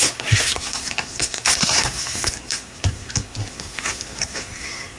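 Football trading cards being handled and flipped through: a run of quick clicks and short rustles for about three seconds, then fainter and sparser.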